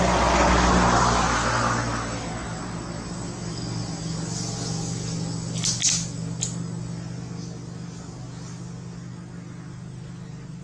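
A passing vehicle's engine noise, loudest about a second in and fading over the next few seconds, over a steady low hum. About six seconds in, a few sharp clicks.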